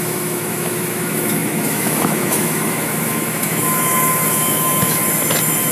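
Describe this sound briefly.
Automatic tunnel car wash running: hanging soft-cloth wash strips and brushes sweeping over a foam-covered car amid water spray, with a steady machine hum and a few light knocks.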